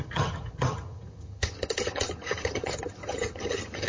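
A spoon stirring a thick paste of ground rice and starch in a small glass bowl, scraping and clicking against the glass. Two sharp clicks come in the first second, then a run of quick, light, irregular scrapes.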